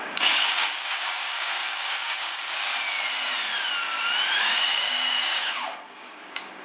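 Electric torque wrench's motor and gearbox running under load on a torque tester: a high whine starts about half a second in, sags in pitch midway and climbs back, then cuts off about five and a half seconds in and winds down. A single sharp click follows about a second later.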